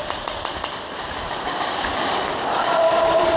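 Airsoft pistol fired rapidly, a string of sharp pops about five a second that stops about half a second in. A noisy rush of movement and voices follows.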